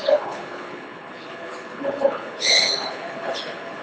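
Background voices and short bird calls, with one brief, loud, high-pitched call about three-quarters of the way through.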